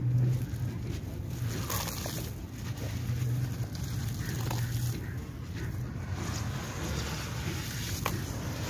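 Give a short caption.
Hands sloshing through and crumbling wet, gritty sand-cement chunks in shallow water in a metal basin: a continuous wet scraping and splashing with a few small clicks of grit.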